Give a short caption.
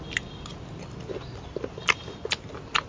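Eating sounds.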